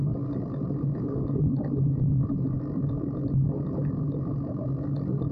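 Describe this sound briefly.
Motorcycle engine running steadily under load while climbing a steep track.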